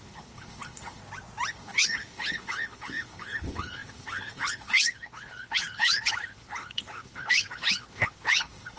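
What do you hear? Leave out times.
Young husky puppies squealing and whimpering in many short, high-pitched cries that fall in pitch, in two busy spells.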